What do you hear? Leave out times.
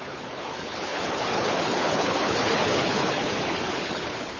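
Ocean surf.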